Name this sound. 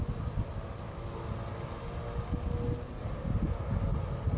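cricket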